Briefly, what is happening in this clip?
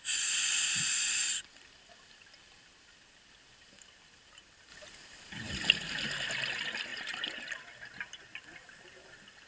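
Scuba diver breathing through an open-circuit regulator underwater.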